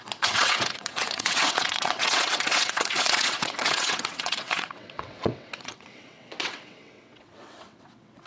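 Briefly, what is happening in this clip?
Foil wrapper of a trading card pack being torn open and crinkled by hand.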